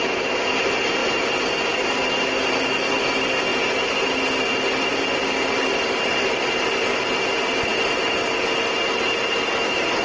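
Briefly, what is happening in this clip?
Short Tucano's Garrett TPE331 turboprop engine and propeller running steadily in flight: an even rushing noise with several steady whining tones over it.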